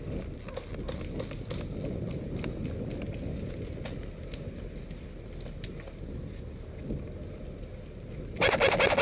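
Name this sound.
airsoft gun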